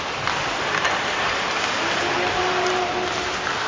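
Ice-hockey arena ambience during live play: a steady hiss of rink and crowd noise with a few faint clicks from sticks, puck and skates on the ice, and a faint held tone in the middle.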